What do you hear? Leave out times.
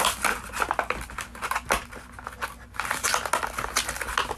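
Cardboard backing card and clear plastic blister of a Hot Wheels package being bent, torn and peeled apart by hand: a run of crinkling, crackling and tearing.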